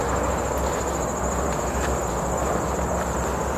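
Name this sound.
insect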